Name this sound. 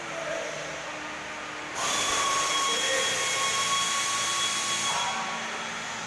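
power tool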